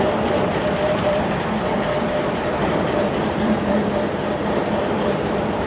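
HBU 20 diesel-electric locomotive's engine running while the locomotive stands still, heard right beside its body: a loud, steady drone with a low hum and a fainter higher tone.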